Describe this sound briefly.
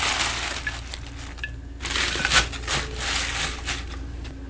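Hands washing radish greens in a basin of water in a steel sink: water splashing and dripping as the leaves are swished, lifted and dunked.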